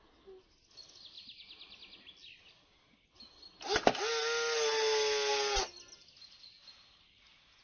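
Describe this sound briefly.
Forest ambience of birds chirping and calling, with short repeated trills.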